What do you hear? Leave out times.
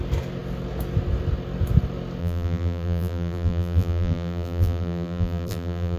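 Small, irregular clicks and light rustles of paper being handled as foam adhesive dimensionals are peeled from their backing and pressed onto a cardstock greeting piece, over a steady low hum.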